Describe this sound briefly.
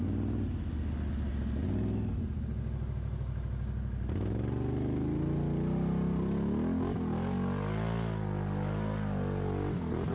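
Can-Am Outlander XMR 1000 ATV's V-twin engine with a Big Gun aftermarket exhaust, running along a trail.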